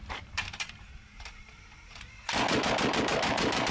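Home-built twin-rifle rig, both barrels going off together, opening up about two and a half seconds in with a rapid, even string of loud shots at about eight a second. Before the burst, only a few faint clicks.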